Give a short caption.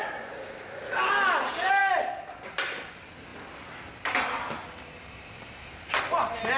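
Skateboards on concrete, stairs and a metal handrail: wheels rolling, boards clacking and hitting the ground in repeated sharp knocks, with voices in between.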